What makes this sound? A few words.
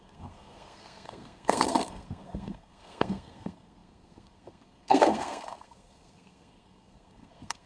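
water splash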